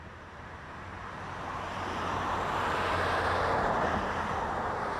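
A car passing on a road, its noise swelling gradually to a peak about three and a half seconds in and then easing off.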